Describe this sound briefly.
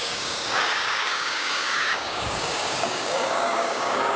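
Wells-Index vertical milling machine drilling a hole in a steel part with a twist drill, under a hiss of mist coolant.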